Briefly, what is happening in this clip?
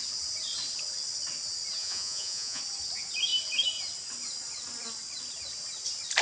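A steady high-pitched drone of crickets or similar insects, with scattered short bird chirps.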